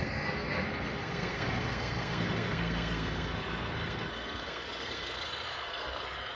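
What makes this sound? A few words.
traffic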